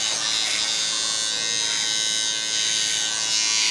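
Electric hair trimmer, used without a guard, running with a steady high buzz, a little louder near the end as it works on the hair at the nape.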